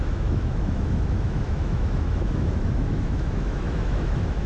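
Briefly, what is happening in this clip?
Steady wind noise buffeting a car-mounted microphone, mixed with the rumble of tyres and road noise from a car driving along. The sound is a loud, even rush, heaviest in the low end, with no distinct events.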